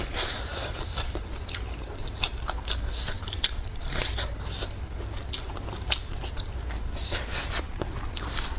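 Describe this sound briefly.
Close-miked biting and chewing of boiled yellow waxy corn on the cob: kernels crunch and click in quick runs as they are bitten off the cob, with wet chewing between bites.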